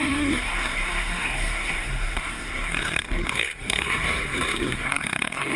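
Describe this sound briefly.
Dirt bike engine heard from on board while racing, its pitch rising and falling over and over as the throttle is worked through the jumps and turns, under a steady rush of wind on the microphone.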